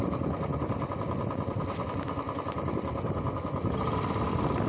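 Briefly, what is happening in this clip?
Royal Enfield motorcycle engine running steadily while the bike rides along a road, heard from the rider's seat.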